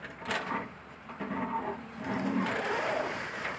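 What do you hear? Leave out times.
Hydraulic excavator demolishing a concrete building: sharp cracks and knocks of concrete breaking and rubble falling, over the steady running of the excavator's engine.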